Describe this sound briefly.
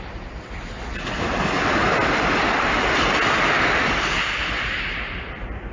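Small waves breaking and washing up a fine shingle beach.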